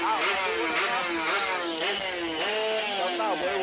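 Small drag-racing motorcycle engine revving in repeated quick blips, the pitch jumping up and dropping back several times, as the bike is held at the start line before launch.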